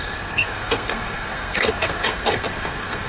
Computer - Laptop - CD - Spin up
Laptop CDROM drive spins up, spins down, resets head, spins up again, and reads disk.
computer, spinup, laptop